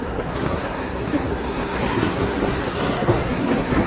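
Sea waves washing in a steady rush, with wind noise on the microphone.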